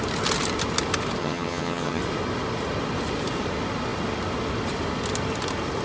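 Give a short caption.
Car air conditioning running on full blast, a steady rush of air inside the car cabin.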